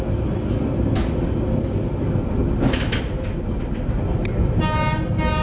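Former London Underground 1959 tube stock carriage running on rails, heard from inside: a steady rumble with a few sharp knocks. Near the end the train's horn sounds two blasts, a short one and then a longer one.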